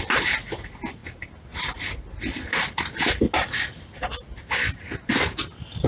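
Small cardboard box and its packaging being handled and worked open: a series of short, irregular rustles and scrapes.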